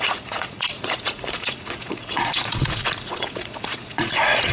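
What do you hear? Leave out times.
Close-up mouth sounds of eating spicy instant noodles with melted cheese and corn.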